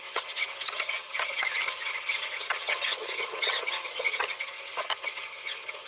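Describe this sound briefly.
Scattered small clicks and taps of plastic Tamiya Mini 4WD kit parts, tyres and wheels being handled and fitted on a table, sped up so they come quick and high.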